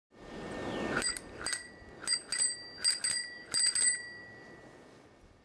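A bicycle bell is rung about ten times in quick strikes, mostly in pairs, its bright ring dying away about a second after the last. A swelling whoosh leads into the first ring.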